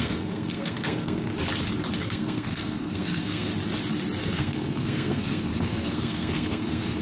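Fried rice (nasi goreng) sizzling and crackling steadily in hot oil in a frying pan as it is stir-fried.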